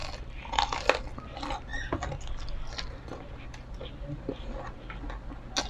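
Close-up biting and chewing of fried chicken: irregular short crisp crunches and crackles as the coated meat is bitten and chewed, with a louder cluster about half a second in and another near the end.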